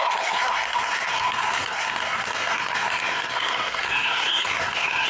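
Studio audience clapping steadily in dense applause. A high tone wavers up and down over it near the end.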